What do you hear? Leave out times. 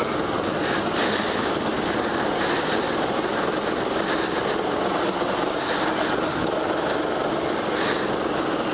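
Go-kart's motor running under way around the track: a steady drone with a faintly wavering pitch, heard from the onboard camera.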